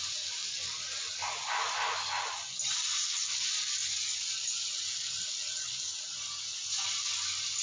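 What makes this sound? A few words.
frying oil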